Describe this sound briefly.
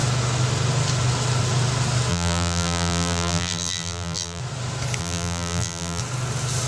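Kuruma prawns sizzling steadily on a hot teppanyaki steel griddle, over a steady low hum.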